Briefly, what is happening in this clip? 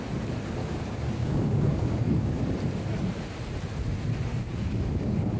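Torrential rain pouring steadily.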